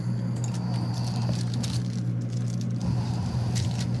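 Foil trading-card pack wrapper crinkling and tearing as a pack is ripped open by hand, with scattered sharp crackles, over a steady low electrical hum.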